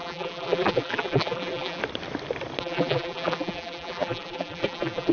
Urbanização Vila de Alva, Cantanhede, Portugal - Rain falling on a dead tree trunk
Sound of rain falling on a dead tree trunk captured with a contact microphone.
Cantanhede, Coimbra, Portugal, 22 April 2022